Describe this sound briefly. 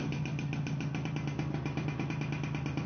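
Suzuki Yaz two-stroke motorcycle engine running steadily at idle.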